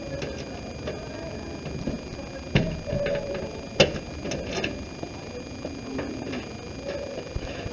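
Scattered light clicks and knocks, with two sharper knocks about two and a half and four seconds in, the second the loudest, over a faint high steady whine.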